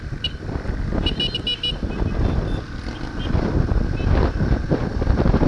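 Wind buffeting the microphone over the low rumble of a Yamaha XT225 riding at road speed. A horn gives one short beep under half a second in, then a quick run of four beeps about a second in.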